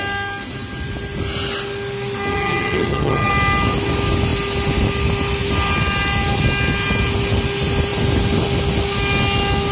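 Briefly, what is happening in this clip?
CNC router with a water-cooled spindle carving a relief into an MDF panel: a steady high spindle whine over the rough noise of the bit cutting. Shorter whining tones keep starting and stopping as the machine's axes move.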